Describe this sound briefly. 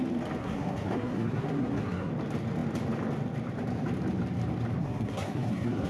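Metal baking trays knocking and clicking in a wheeled bakery rack.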